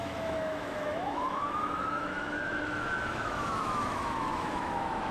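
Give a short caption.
Emergency vehicle sirens in traffic. First a fire engine's siren, a fast yelp that changes to slow rising and falling wails.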